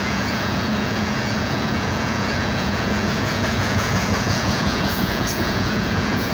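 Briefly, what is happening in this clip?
Loaded coal hopper cars of a freight train rolling past close by: a steady, even noise of steel wheels running on the rails.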